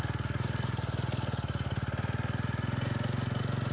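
TVS Ronin 225's single-cylinder engine running steadily as the motorcycle is ridden, a fast, even pulse of firing strokes close to the microphone.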